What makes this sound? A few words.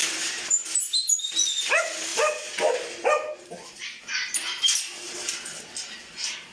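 dog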